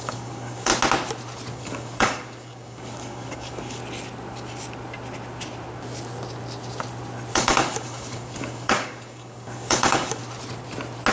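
Sharp plastic clicks and knocks as a Toyota RAV4's plastic splash guard and underbody shield are pressed and fitted into place by hand. They come six times, several in quick groups of two or three.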